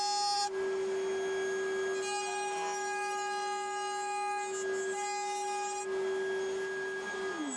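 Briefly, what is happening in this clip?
Router running at high speed under a small router table while a wooden bar is fed past the bit to cut a groove.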